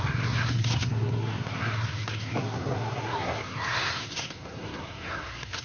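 Hands squeezing and swirling wet red dirt in a basin of muddy water: irregular squelches and sloshes, the biggest about three and a half seconds in, over a steady low hum.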